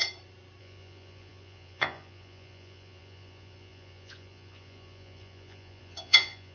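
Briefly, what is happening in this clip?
Metal fork clinking and scraping against a ceramic dessert plate while cutting soft cake.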